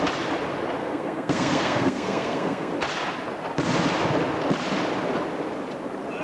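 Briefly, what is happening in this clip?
Fireworks display of aerial shells bursting one after another without a break: a continuous dense crackling.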